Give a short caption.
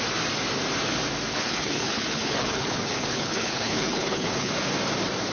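Plastic agglomerator (densifier) running: a steady, dense rush of machine noise with a low steady hum underneath.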